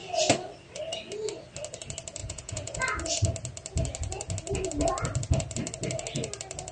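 Spark plug on a homemade HEI ignition rig (four-pin GM high-energy ignition module, coil and pickup coil) firing repeatedly. The sparks give a faint, rapid, even ticking of about ten snaps a second, starting about one and a half seconds in.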